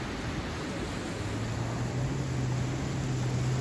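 Fast river water rushing and churning around a Maruti Gypsy stuck bonnet-deep in the current. About a second in, a steady low vehicle engine drone joins the water noise.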